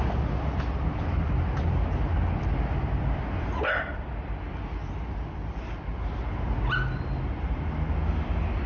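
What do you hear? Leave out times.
Steady low rumble of a distant freight train's NR and LDP class diesel locomotives approaching.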